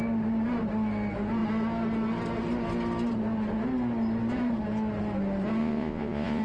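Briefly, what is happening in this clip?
Peugeot 208 R2 rally car's 1.6-litre four-cylinder engine running hard at high revs, heard from inside the cabin. The engine pitch holds high, dipping briefly and climbing back several times.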